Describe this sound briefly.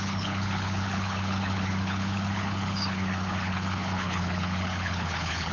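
Komatsu D63E crawler bulldozer's diesel engine running steadily as the blade pushes dirt and rock.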